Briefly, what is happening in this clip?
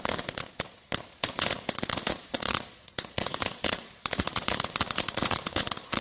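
A to Z consumer fountain firework spraying sparks with a steady hiss.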